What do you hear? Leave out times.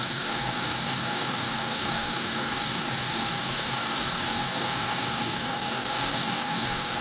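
Hot air rework station blowing a steady hiss of air onto a MOSFET, heating its solder so the chip can be lifted off the laptop motherboard with tweezers.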